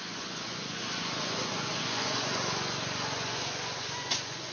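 A motor vehicle passing by: engine and road noise swell to a peak about halfway through, then fade. A single sharp click sounds near the end.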